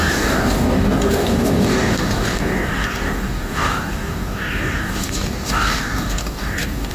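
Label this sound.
crow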